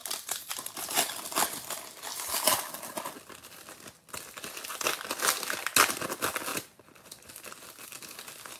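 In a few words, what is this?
card pack wrapper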